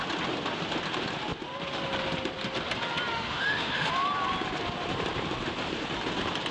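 Steady rushing and splashing of falling water. A few faint calls rise and fall over it near the middle.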